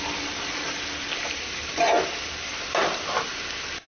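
Raw chicken pieces, egg and masala frying gently in a stainless steel pan on low heat, a steady soft sizzle as they are stirred with a metal spoon. About three seconds in, the spoon gives a sharp clink against the pan, and the sound cuts off suddenly near the end.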